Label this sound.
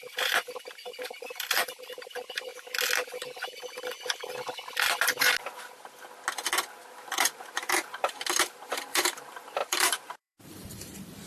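chisel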